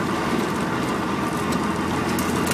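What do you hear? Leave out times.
Land Rover Discovery Mk1 driving slowly along a dirt track, heard from inside the cab: a steady engine drone with scattered light clicks and rattles.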